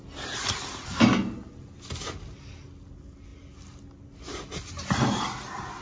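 Handling noises: a handful of soft knocks and scrapes, the loudest about one and a half seconds in, as a gloved hand feels around the copper pipes behind a baseboard heating convector's grille.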